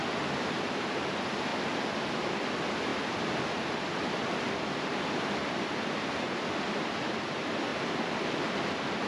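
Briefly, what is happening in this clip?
Gradašnica mountain river rushing over rocks and small cascades: a steady, even rush of water.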